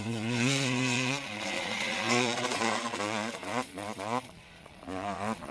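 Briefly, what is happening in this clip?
Off-road dirt bike engines revving under load, the pitch jumping quickly up and down as the throttle is worked.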